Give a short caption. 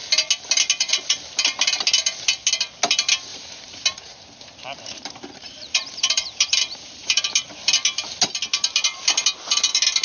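Horse-drawn sickle-bar hay mower clattering as a draft-horse team pulls it through thick standing hay: the rapid ticking of the reciprocating cutter knife and drive gears.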